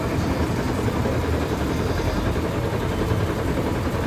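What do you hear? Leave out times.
A crane's engine running steadily while its hook block hangs on wire ropes in the drain, lifting slabs out.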